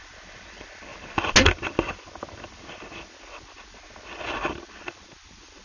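Steady wind rush on the microphone of a pole-mounted camera during a tandem paraglider flight, with a sharp knock about one and a half seconds in and two smaller knocks just after.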